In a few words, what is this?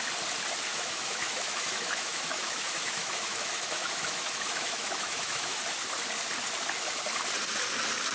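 waterfall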